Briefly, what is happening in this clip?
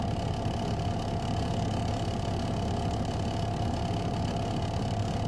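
Caterpillar C13 ACERT diesel engine of a 2007 MCI D4500CL coach running steadily, heard from inside the passenger cabin: an even low rumble with a constant mid-pitched whine over it, with no change in engine speed.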